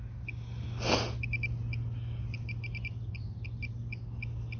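A hand digger scraping once through a clod of soil about a second in, with short high chirps coming in irregular groups and a steady low hum underneath.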